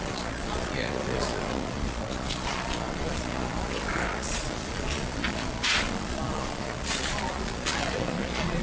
Flushing, Queens, NY, USA - Queens Library Romance Section
Queens Library (main branch) 2nd Floor Romance Section
March 2017